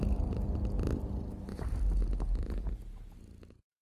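A cat purring, a low rumbling sound that fades out shortly before the end.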